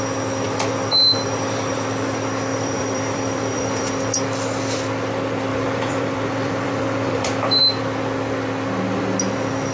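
Steady electrical hum of a glass-top cooktop heating oil in a stainless steel pot, with two short high beeps, about a second in and again about seven and a half seconds in.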